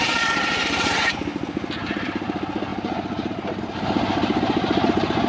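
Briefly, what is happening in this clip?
Homemade engine-driven circular sawmill running, its large blade ripping a plank of old mahogany: a steady engine drone under a high cutting whine.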